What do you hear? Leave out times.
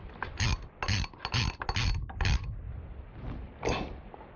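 Hand-crank winch's ratchet pawl clicking as the winch is cranked to wind in the saw-head lift cable. The clicks come in runs.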